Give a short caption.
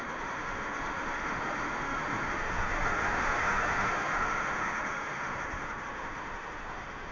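Whitewater rushing and churning below a weir, heard from a kayak at water level.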